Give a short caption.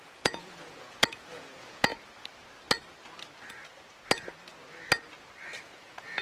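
A large knife chopping raw black chicken pieces on a wooden log chopping block.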